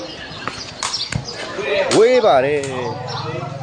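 A few sharp knocks about a second in, like a sepak takraw ball being struck or bounced on concrete, then a loud drawn-out shout with a rising-and-falling pitch about two seconds in, over a low steady buzz.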